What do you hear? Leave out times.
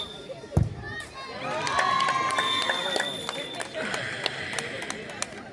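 A short whistle blast.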